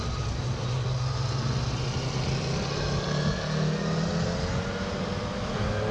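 Motorcycle engine running under way through traffic, heard from the rider's own bike with a steady rush of wind noise; the engine note climbs slowly through the second half as the bike accelerates.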